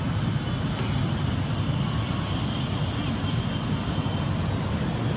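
Steady low rumble of wind buffeting the microphone outdoors, with a few faint, brief high chirps.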